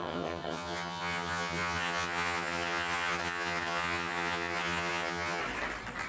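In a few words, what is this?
crowd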